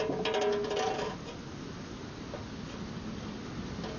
Antalieptė, Lithuania, empty beer can
empty beer can svaying in a strong wind - probably as "device" to scare out wild animals from the garden
Utenos apskritis, Lietuva